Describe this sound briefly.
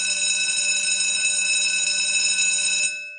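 Electric school bell ringing continuously, its clapper rattling against the gong.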